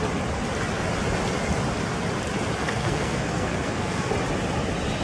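Sea surf washing over rocks, a steady rushing noise.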